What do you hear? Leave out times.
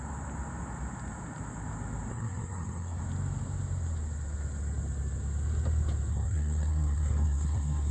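Chevrolet Camaro SS V8 engine as the car drives up slowly and comes to a stop.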